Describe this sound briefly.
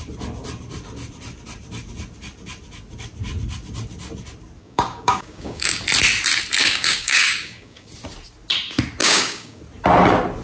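Hard cheese grated on a flat rasp grater over a bowl of pasta.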